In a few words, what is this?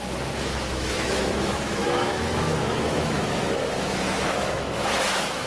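speedboat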